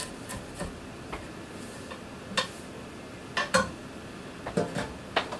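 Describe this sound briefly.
Hand-forged Japanese gyuto (Ginsan steel) working carrots on an end-grain larchwood cutting board: scattered, irregular knocks of the blade on the wood, with scraping as the cut pieces are moved.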